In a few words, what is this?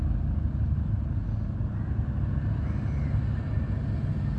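jet aircraft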